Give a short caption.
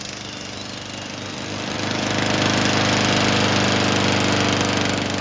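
Petrol lawnmower engine running steadily.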